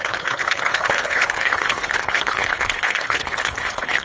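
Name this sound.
audience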